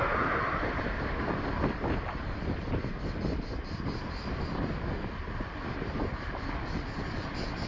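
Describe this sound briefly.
Steady rush of wind on the microphone mixed with tyre noise from a moving mountain bike.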